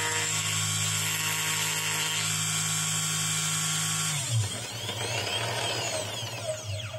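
CNC 3018 Pro desktop router milling a wooden block: the spindle motor runs with a steady hum and whine as the end mill cuts. A little over four seconds in there is a knock, then whines that rise and fall in pitch as the head moves across the block, cutting off just before the end.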